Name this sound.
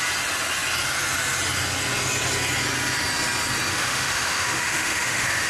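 rotary polisher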